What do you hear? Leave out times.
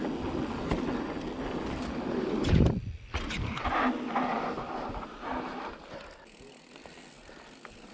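Mountain bike rolling fast down a dirt singletrack: wind noise on the action camera's microphone over knobby tyres on dirt and the bike rattling over bumps.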